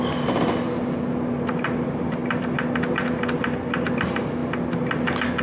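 Typing on a computer keyboard: a run of irregular key clicks starting about two seconds in, over a steady low hum.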